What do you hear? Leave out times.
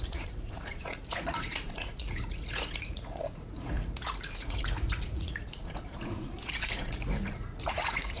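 Hands swishing and splashing in a stainless steel basin of water, rinsing off soap lather: irregular small splashes and drips.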